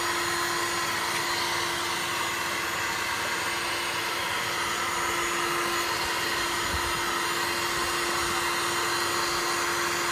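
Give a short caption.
Corded electric heat gun running steadily, a continuous fan whir with a steady hum, blowing hot air onto a plastic jug.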